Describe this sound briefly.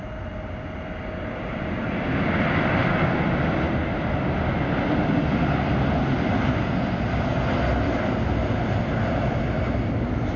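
McDonnell Douglas MD-11F freighter's three jet engines at takeoff thrust.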